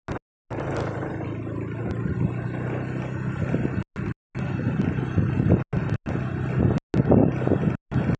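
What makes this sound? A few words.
car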